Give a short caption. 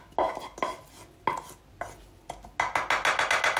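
Wooden spoon scraping and knocking against a nonstick frying pan as rice is pushed out onto a plate: scattered taps.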